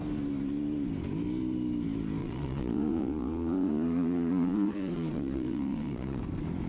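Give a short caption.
Yamaha 250 dirt bike engine, heard close from the handlebars, revving up and dropping back over and over as the throttle is opened and closed around a motocross track.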